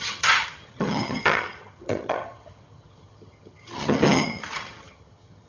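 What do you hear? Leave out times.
A hard walnut in its shell being struck repeatedly with a metal tin on a wooden tabletop: five sharp knocks with a slight metallic ring, the last the loudest. The shell is too hard to crack easily.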